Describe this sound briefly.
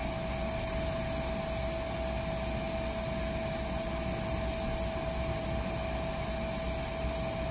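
Ceksan CityRay street sweeper truck running its suction system, with the hand-held leaf hose vacuuming fallen leaves from the curb.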